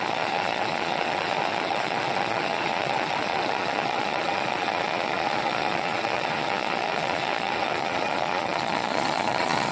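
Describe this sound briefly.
Heavy diesel truck engine idling steadily at close range.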